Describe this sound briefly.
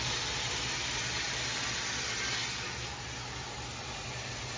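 Band saw running loud and steady as it cuts through a resinous pine burl.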